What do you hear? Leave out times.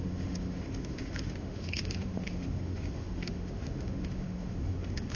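A steady low engine drone.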